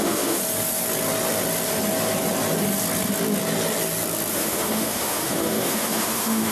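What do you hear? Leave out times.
High-pressure washer jet spraying caked mud off an excavator's steel tracks: a steady, loud hiss of water over a steady machine hum.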